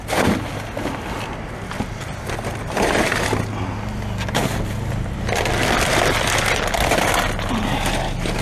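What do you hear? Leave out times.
Rubbish being sorted by hand inside a full dumpster: plastic bin bags rustling and crackling, with a handful of sharp knocks and clinks of cans and bottles scattered through.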